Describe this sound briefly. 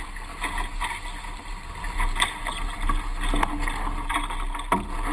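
Water rushing and splashing against the hulls of a Weta trimaran sailing fast, with many small irregular splashes. It is heard close to the water through a GoPro's waterproof housing.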